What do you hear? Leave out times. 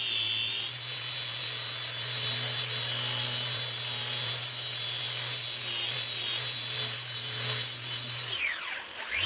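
Random orbital sander with dust extraction running steadily against the edge of a solid oak stair tread, with a high whine over a low hum.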